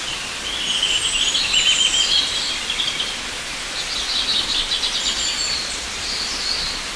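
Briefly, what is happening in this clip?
Small birds chirping and twittering faintly, with short rising and falling notes and a few quick trills, over a low steady hiss.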